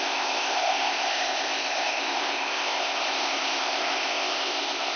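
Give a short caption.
Peppercorn A1 class three-cylinder Pacific steam locomotive 60163 Tornado working past with its train, a loud steady hissing roar.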